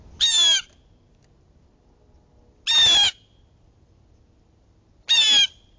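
Blue jay squawking: three loud, harsh calls, each short, spaced about two and a half seconds apart.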